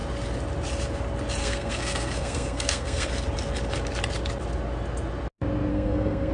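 Raw chicken pieces being handled and mixed with garlic-ginger paste and ground spices in a perforated metal colander: irregular soft clicks and rustles over a faint steady hum. The sound breaks off briefly a little over five seconds in.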